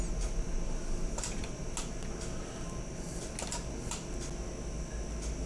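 About ten scattered, irregular clicks from a computer mouse and keyboard, over a steady low electrical hum and a faint high whine.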